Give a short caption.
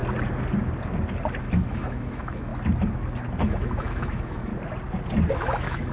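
Water splashing and sloshing around a kayak as the paddler climbs out and wades in shallow water.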